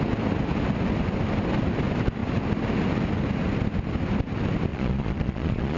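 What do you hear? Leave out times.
Ranger bass boat running on its outboard motor: a steady rush of wind buffeting the microphone, with the low drone of the engine and hull underneath.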